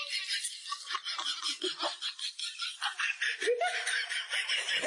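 Laughter: a long run of quick, repeated giggling pulses.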